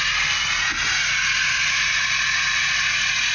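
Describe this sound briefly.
Ford 6.7L Powerstroke V8 turbodiesel running steadily just after start-up, heard at its 5-inch straight-piped exhaust: a low engine note under a loud steady high hiss.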